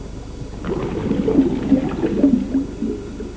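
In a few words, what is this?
water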